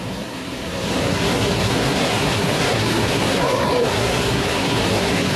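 Steady rushing of a waterfall cascading into a rocky mountain pool, swelling about a second in and then holding level.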